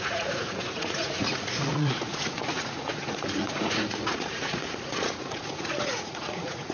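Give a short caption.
Macaques calling with a few brief squeaks and a short low grunt, over scattered clicks and rustles of dry leaves.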